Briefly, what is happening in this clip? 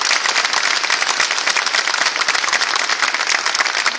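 Audience applause: many hands clapping steadily in a dense, continuous patter.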